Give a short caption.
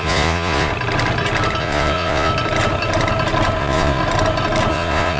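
Covington 6-inch combination lapidary machine running: its electric motor starts up.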